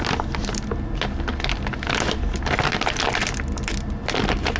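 Clear plastic zip-lock bag of foil origami paper crinkling as it is pulled open and handled, a run of irregular sharp crackles that is busiest about halfway through.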